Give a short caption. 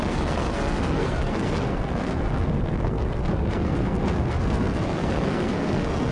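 Strong wind, about 25 knots over the deck of a sailing yacht, buffeting the microphone in a loud, steady rumble.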